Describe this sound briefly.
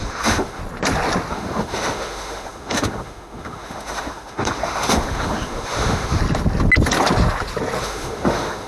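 Scattered knocks, clatter and rustling of food preparation on a small wooden boat, over a steady background of wind and water.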